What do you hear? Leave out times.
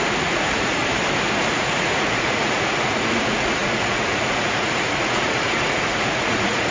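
Steady rain, an even hiss with no separate drops or knocks standing out.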